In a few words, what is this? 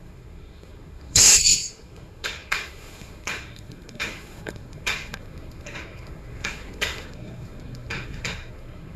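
lovebird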